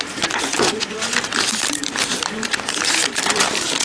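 Stack of hockey trading cards being flipped through and shuffled by hand: a quick, irregular run of crisp clicks and rustles as card edges slide and snap past one another.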